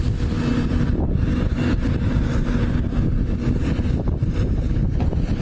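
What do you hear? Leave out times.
Claas Jaguar 890 self-propelled forage harvester chopping maize, its engine and chopping drum running under load as one steady machine din with a constant whine over it. A tractor pulling the trailer alongside runs in the mix.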